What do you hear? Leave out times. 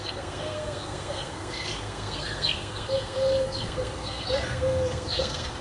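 Birds chirping.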